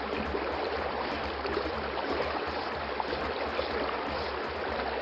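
Steady rush and trickle of shallow river water moving around an elephant lying in it.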